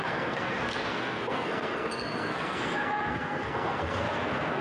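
Steady hubbub of spectators and play in a large indoor hall, with a few sharp knocks and some short high squeaks.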